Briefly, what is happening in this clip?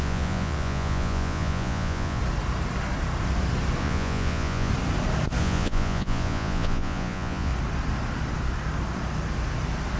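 Steady low rumble of a running motor vehicle engine.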